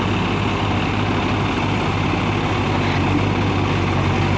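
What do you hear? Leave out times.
JCB 3DX backhoe loader's diesel engine running steadily while the backhoe digs soil and swings it over to dump into a trailer.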